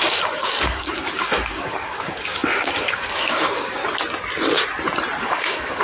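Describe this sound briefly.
A person chewing and biting food close to a clip-on microphone, with many short, sharp clicks at an uneven pace.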